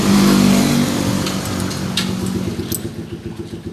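Motorcycle engines at low speed: one runs louder over the first couple of seconds and eases off as it pulls in, then a small motorcycle engine idles with a steady, even pulse.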